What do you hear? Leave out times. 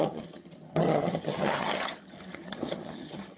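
Scissors cutting pattern paper in a few separate snips along a straight edge.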